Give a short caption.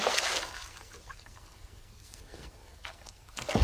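A hooked muskie thrashing and splashing at the surface right beside a fishing boat as it is fought to the net, in several bursts of splashing, with a few dull knocks against the boat.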